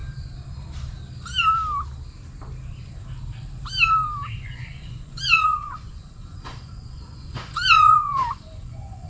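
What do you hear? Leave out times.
Young kittens mewing repeatedly.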